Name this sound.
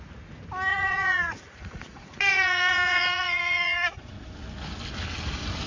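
cat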